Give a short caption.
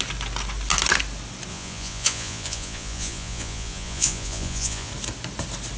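Paper planner supplies being handled on a desk.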